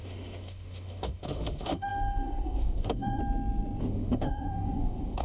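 An SUV's engine running in the cabin, its rumble growing louder about a second in, with a few clicks and a jangle of keys. A dashboard warning chime then beeps over it in a repeating pattern of long tones with short breaks.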